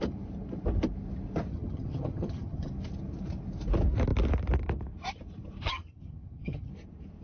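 Car interior handling noises as someone gets out of the driver's seat: door clicks, knocks and rustling, with a heavy thump about three and a half seconds in, over a steady low hum. The sound turns much quieter about five and a half seconds in.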